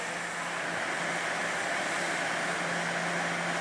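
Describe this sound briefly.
Toronto Rocket subway train moving slowly through the yard's switches toward the listener.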